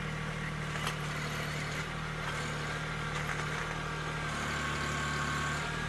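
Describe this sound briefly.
Kubota B2261 compact tractor's diesel engine running under load while the front loader's ripping blade tears out a stump, the engine note and a high whine rising and falling as the loader works.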